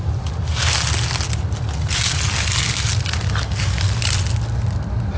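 Footsteps crunching through dry leaf litter, an uneven stride of roughly one step a second, over a steady low rumble.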